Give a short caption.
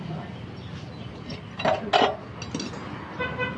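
Sharp metal knocks and clanks as a red tube housing is taken off a small engine's studs: two close together.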